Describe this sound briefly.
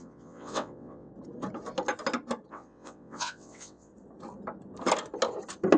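Metal hand tools and bolts being handled during engine disassembly: irregular clinks, clicks and knocks of wrenches and sockets on metal, with bursts of ratchet clicking.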